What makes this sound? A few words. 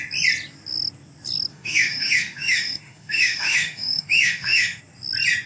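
insect and birds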